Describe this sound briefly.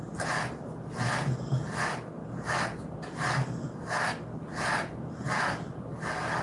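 Pet grooming brush drawn through a Jindo mix dog's chest fur in repeated strokes.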